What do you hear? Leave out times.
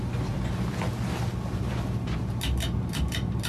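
1989 Dynasty/Jet King ceiling fan running with a steady low motor hum.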